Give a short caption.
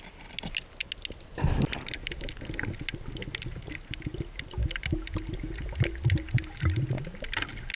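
Underwater ambience heard through an action camera's waterproof housing: a constant scatter of sharp clicks and crackles.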